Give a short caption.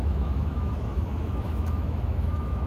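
Intermodal freight train led by BNSF diesel locomotives rolling past, a loud, steady low rumble.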